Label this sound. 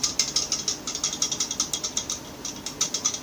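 soda fizz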